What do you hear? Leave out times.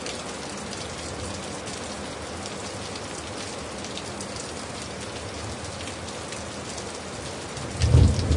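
Steady rain falling, a dense patter of drops.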